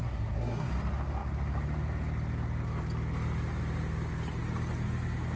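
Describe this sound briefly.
Diesel engine of heavy earthmoving machinery running steadily.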